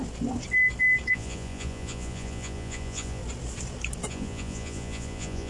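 Three short high beeps about half a second in. Then faint light crackling and rustling as fine dry kunafeh dough strands are pulled apart and fluffed by gloved hands.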